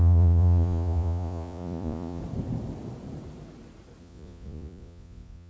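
A low sustained drone stops about 1.5 s in, leaving a sampled thunderstorm: rain hiss and low rolls of thunder fading out to silence at the close of an ambient intro track.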